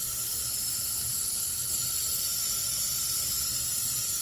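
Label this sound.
water tap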